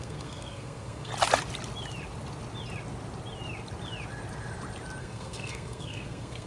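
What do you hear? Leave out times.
Steady low rush of wind and river water.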